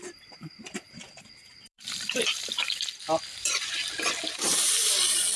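Food frying in hot oil in an iron wok, with a metal spoon clicking and scraping against the pan. The sizzle surges loudly about four and a half seconds in, then carries on steadily.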